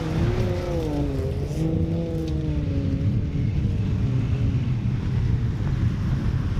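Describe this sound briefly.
Porsche Macan S's turbocharged V6 engine revving up and down under a steady low rumble, as the SUV spins its wheels through loose beach sand.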